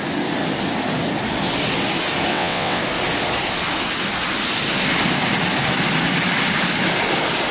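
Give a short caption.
Rollover car wash gantry running its rotating brushes over a car amid water spray, a steady rushing wash.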